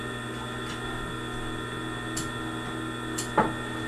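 Steady hum of an industrial sewing machine's motor running without stitching, with a few light ticks of handling and one sharper snip of scissors near the end.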